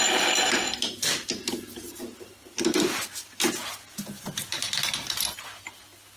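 A metal lathe running, then winding down about half a second in. It is followed by scattered sharp clicks and knocks as a chuck key loosens the chuck jaws and the aluminium part is handled out of the chuck.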